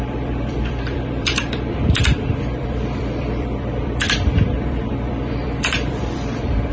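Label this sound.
computer keyboard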